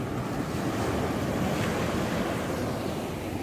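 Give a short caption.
Sea waves surging and breaking against a rocky shore, swelling louder a few times, with wind rushing across the microphone.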